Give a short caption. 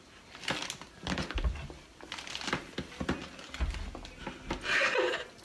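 Plastic crisp packet crinkling and rustling as it is handled, with two dull thumps.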